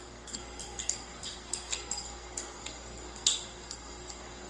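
Close-up eating sounds: wet mouth clicks from chewing noodles and chopsticks tapping a ceramic plate, an irregular patter of small ticks with one louder click about three and a half seconds in.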